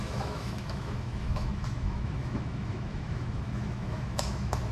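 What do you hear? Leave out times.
MotoTec Fat Boy electric scooter being ridden: a steady low rumble with scattered light clicks and rattles.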